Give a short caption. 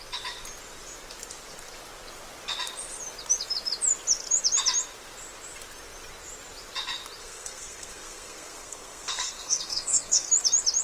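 Common kestrels calling.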